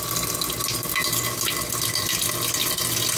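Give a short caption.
Kitchen tap running a stream of water into a stainless steel pot standing in a stainless steel sink, splashing and spattering as the pot fills.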